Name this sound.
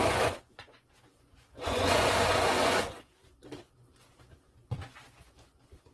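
sewing machine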